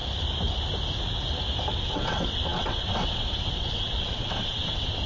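Steady high-pitched insect chorus, typical of crickets, with a few faint clicks about halfway through.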